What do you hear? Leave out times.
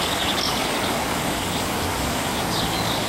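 Birds chirping and singing over a steady outdoor hiss, with short repeated calls and trills throughout.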